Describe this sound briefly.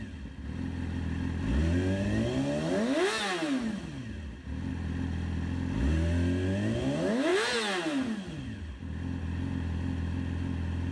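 2017 Yamaha R6's 600 cc inline-four through a three-quarter SC Project exhaust, revved hard while standing.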